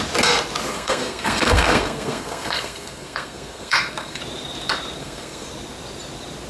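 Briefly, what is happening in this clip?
Knocks and clatters from a home cable-pulley setup with stacked weight plates and a rope handle, with one deeper thud, as a set of rope cable pulls ends and the lifter gets up off the incline bench; a few scattered clicks follow.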